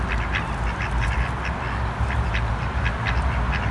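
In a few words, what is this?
duck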